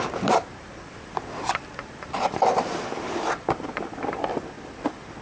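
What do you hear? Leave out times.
Fingers handling a cardboard box and picking at its stick-on tape seal: scattered taps and clicks with short bouts of scraping and rustling.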